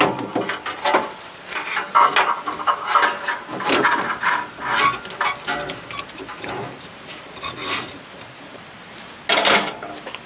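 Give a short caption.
Flat steel camp stove with folding wire legs being handled and set up on a perforated metal fold-down table.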